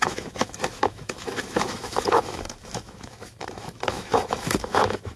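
Plastic glove-compartment stopper tab being worked into its hole in the dashboard: a run of irregular small clicks, scrapes and rustles of plastic rubbing on plastic and rubber.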